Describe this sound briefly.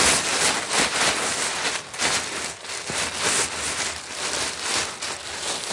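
Black plastic bin bag crinkling and rustling as grass clippings are shaken out of it into a plastic compost bin.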